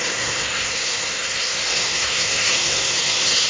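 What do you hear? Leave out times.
Steady, high hiss of a pressurised spray forced through a petrol fuel injector that is held open by battery power during injector cleaning.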